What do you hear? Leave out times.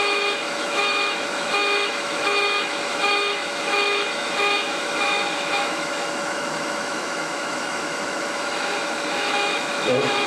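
High-speed rotary cutter of a lathe threading jig, spinning at about 3,000 RPM, running with a steady whine and a rhythmic pulsing as it cuts threads into a turned box piece.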